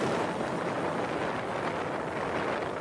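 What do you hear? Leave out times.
Minibike engine running at riding speed, buried in a steady rush of wind and road noise.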